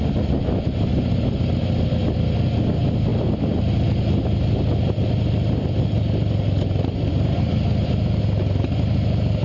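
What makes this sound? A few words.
motorcycle engine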